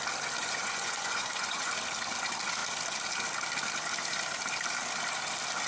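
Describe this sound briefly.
Aquaponics bell siphon draining a grow bed: water running steadily down the standpipe with a fine crackle of bubbles as air is drawn in, while the bed's level falls toward the bottom of the snorkel that will break the siphon.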